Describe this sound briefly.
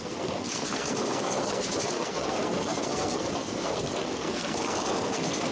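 Loud wind noise from a gale of about 40 knots buffeting the microphone, surging and easing in gusts.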